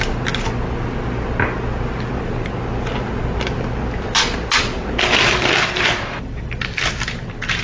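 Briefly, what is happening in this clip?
Kitchen handling sounds: tongs and dishes clicking and clinking, and parchment paper crinkling, in several short clusters.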